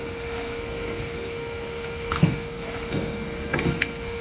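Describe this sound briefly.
Scattered light knocks and clicks from a Samoyed and a ferret playing and nipping at each other through cage bars.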